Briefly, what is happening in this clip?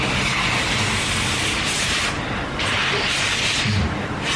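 Someone blowing on a spoonful of hot lasagna to cool it: short puffs of breath, about eight, at irregular intervals.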